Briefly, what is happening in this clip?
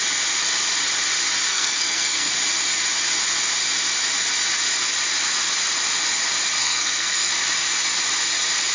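Steady loud hiss and whir of dental equipment during an Er,Cr:YSGG water laser (Waterlase iPlus) procedure: the laser's air-water spray with suction.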